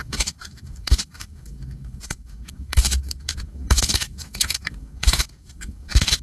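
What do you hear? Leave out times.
Sharp taps of a steel wrench used as a hammer, striking a hand-held pin punch to pierce holes in the bottom of an aluminium soda can. The many strikes come at uneven intervals.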